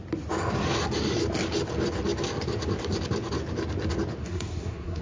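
Scratch-off lottery ticket's coating being scraped away in rapid back-and-forth strokes, starting just after the beginning and stopping about a second before the end.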